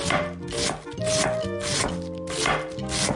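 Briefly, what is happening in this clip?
Chef's knife shredding cabbage on a wooden cutting board.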